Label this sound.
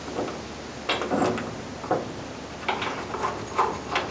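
metal parts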